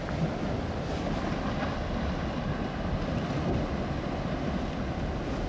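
Steady wind buffeting the microphone over the wash of surf on a rocky shore, with a few faint clicks and rustles as litter is gathered into a plastic sack.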